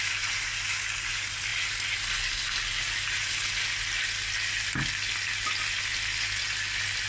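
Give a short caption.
Cubed pork loin searing in a little hot olive oil in a pan on high heat.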